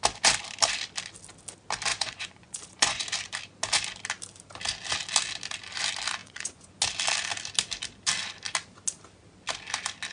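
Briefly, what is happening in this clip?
Plastic pony beads clicking and rattling as hands sift and scoop through a loose pile of them on a plastic organizer and let handfuls fall into its compartments.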